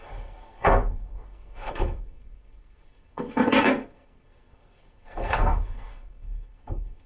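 Wooden boards knocking and scraping against each other and the overhead rack as they are pulled down by hand: a sharp knock about a second in, then several sliding, scraping bursts.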